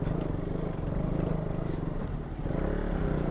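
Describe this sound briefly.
KTM Duke 200 single-cylinder motorcycle engine running at low revs off-road, the engine note rising and falling as the throttle is worked over rough ground.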